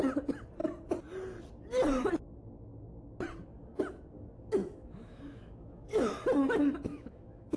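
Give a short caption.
A boy coughing in fits, acted as a sign of illness.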